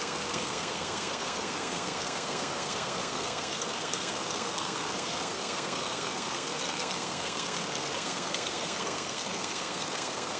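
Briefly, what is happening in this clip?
Rain beating on the windshield and cab of a moving truck, a steady even hiss that never lets up.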